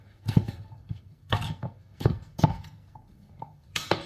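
Chef's knife chopping peeled butternut squash into cubes on a plastic cutting board: about six separate, unevenly spaced knocks of the blade striking the board.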